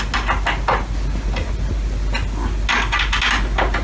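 Sharp clicks and light metallic knocks in two irregular clusters, as hardware is worked by hand on the wooden frame of a flat-pack IKEA sofa. The strongest click comes near the end.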